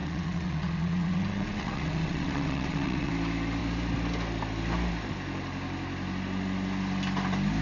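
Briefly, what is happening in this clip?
Rock-crawler buggy's engine pulling at low speed over boulders.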